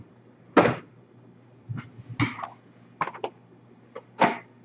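A string of short, sharp knocks, clicks and rustles at irregular intervals, the loudest about a second in: trading-card boxes and plastic card holders being handled and set down on a table.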